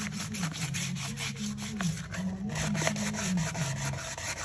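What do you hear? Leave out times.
Hand sanding of a metal trailer rim with an abrasive pad.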